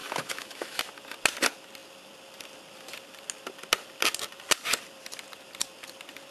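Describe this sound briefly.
Stiff clear plastic packaging being handled: a blister tray and a thin plastic bag crinkling and clicking in the hands. Scattered sharp clicks run throughout.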